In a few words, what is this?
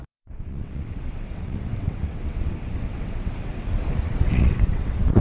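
wind noise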